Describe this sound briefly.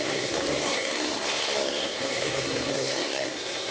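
Electric hand mixer running steadily, its beaters whirring through thick cream cheese batter in a bowl, blending it until smooth.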